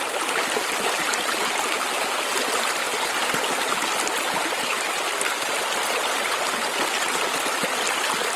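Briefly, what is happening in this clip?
Running water flowing steadily: an even rushing noise that does not change, with no separate splashes or drops.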